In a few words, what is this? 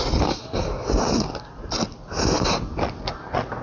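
slurping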